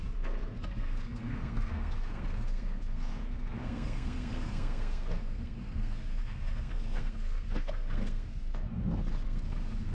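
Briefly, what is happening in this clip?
Mountain bike being ridden on a trail: a heavy wind rumble on the microphone over tyre noise, with scattered clicks and rattles from the bike.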